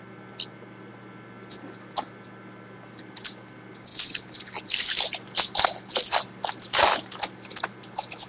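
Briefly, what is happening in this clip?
Foil wrapper of a 2010 Topps Unrivaled football card pack crinkling as it is opened and handled.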